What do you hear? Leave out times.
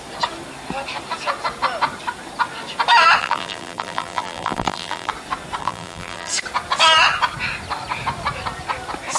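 Domestic chicken clucking rapidly.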